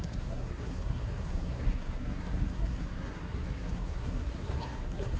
Gdańsk, Polska - IKM picnic 4
Dźwięki nagrano podczas pikniku zrealizowanego przez Instytut Kultury Miejskiej.